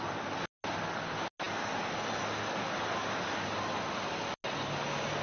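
Busy city street traffic: a steady wash of car engines and tyres with a low engine hum. The sound cuts out completely for a split second three times.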